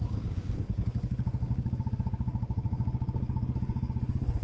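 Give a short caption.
Royal Enfield Classic 350 single-cylinder motorcycle engine running steadily under way, its exhaust beats pulsing evenly.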